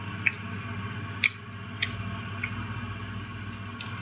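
Red pomelo segments being peeled and handled: a few faint, scattered clicks and soft wet squishes of the fruit's membrane and flesh, over a steady low hum.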